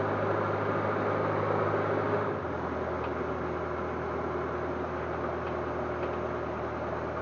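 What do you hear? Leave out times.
Cessna 152's four-cylinder Lycoming O-235 piston engine running steadily on the ground.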